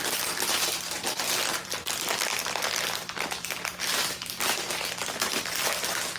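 Plastic packaging of shredded Parmesan cheese being crinkled and crumpled in the hands as it is worked open, an irregular run of crackles and rustles.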